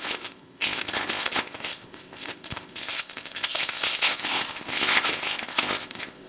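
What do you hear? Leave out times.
Foil wrappers of 2018 Bowman Chrome baseball card packs crinkling and tearing as the packs are ripped open one after another, in repeated bursts with short pauses between.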